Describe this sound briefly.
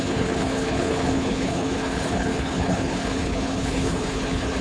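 Passenger cabin of a Scania KUB city bus on the move: the rear-mounted diesel engine and drivetrain give a steady drone with several constant hum tones over road rumble. A faint high whine slowly drifts down in pitch.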